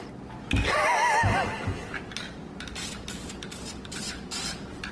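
Aerosol spray-paint can sprayed in a quick run of short bursts, each a sharp hiss, starting about two seconds in. Before that, about a second in, there is one brief, wavering voice-like tone.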